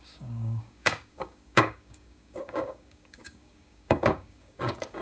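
Knocks and clunks of a machined aluminium motor plate and its geared motor being handled and fitted together on a wooden bench: a handful of sharp separate knocks.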